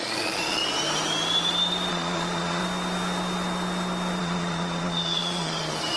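1986 Mazak QT10n CNC lathe running under cut with coolant spraying. Its spindle drive whines up in pitch over about two seconds, holds steady, then winds down near the end.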